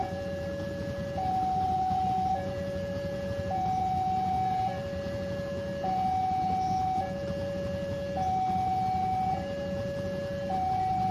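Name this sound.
level crossing alarm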